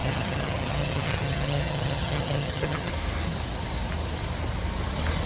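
City street ambience: a steady low hum of traffic on a wide multi-lane road.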